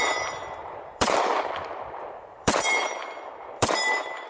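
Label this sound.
pistol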